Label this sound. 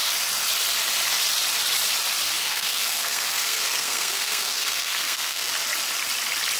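frying chicken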